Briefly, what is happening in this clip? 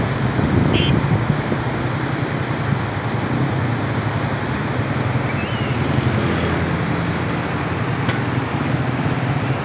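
Steady rushing of a whitewater river's rapids, mixed with wind on the microphone.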